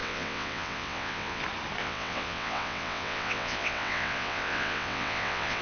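Steady rush of a forest stream flowing over rocks, with faint distant voices and a few light clicks about halfway through.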